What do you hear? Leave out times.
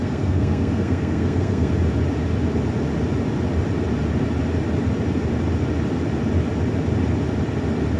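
Car idling, heard from inside the cabin as a steady low rumble.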